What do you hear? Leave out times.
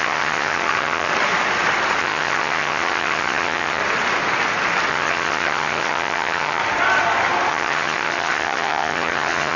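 Opera house audience applauding a soprano's aria.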